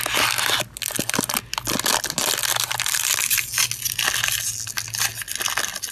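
Snack-bar wrapper being ripped open at its easy-open notch and crinkled by hand, a run of irregular crackling rips and rustles.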